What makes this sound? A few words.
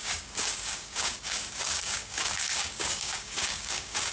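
footsteps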